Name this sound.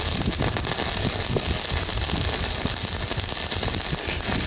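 welding arc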